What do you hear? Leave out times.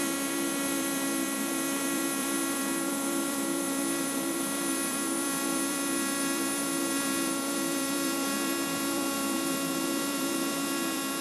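TIG welding arc on stainless steel sheet, buzzing steadily with a high hiss.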